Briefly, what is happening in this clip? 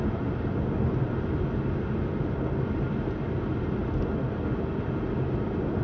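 Car travelling at highway speed: a steady low rumble of road and tyre noise, broken by a few short thumps.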